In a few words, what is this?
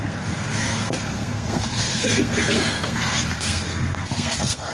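voice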